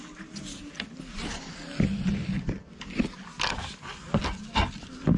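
Irregular clicks, taps and rubbing close to the microphone as hands and a sleeve handle a baitcasting rod and reel, with a duller thump near the end.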